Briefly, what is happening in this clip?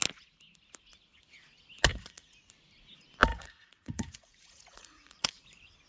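Wood being chopped.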